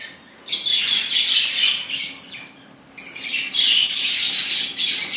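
Budgerigars chattering, a dense scratchy warble that comes in stretches with two short lulls in the first half.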